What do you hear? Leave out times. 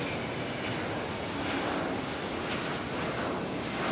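Boeing 717's two rear-mounted Rolls-Royce BR715 turbofans at takeoff thrust as the jet climbs out.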